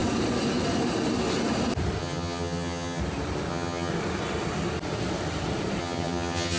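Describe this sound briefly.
Gas wok burner running with a steady rushing noise.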